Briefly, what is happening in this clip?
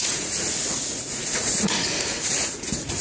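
Close handling noises.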